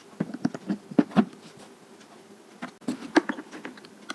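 Small clicks and taps of hard plastic parts: a GoPro camera being fitted and handled on a plastic helmet mount. They come in two clusters, the second about three seconds in.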